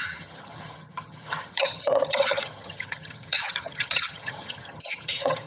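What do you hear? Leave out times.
Metal spoon stirring shrimp ceviche in a glass bowl, clinking against the glass again and again at an uneven pace.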